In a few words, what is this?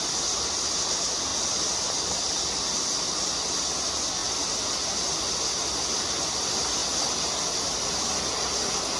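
cicadas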